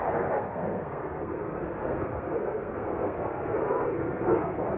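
F-16 fighter jet flying over, its jet engine giving a steady, loud roar.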